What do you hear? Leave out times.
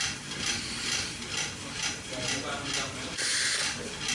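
A pull on a Vaptio Wall Crawler box mod with Throne tank: airy hisses of air drawn through the tank's airflow.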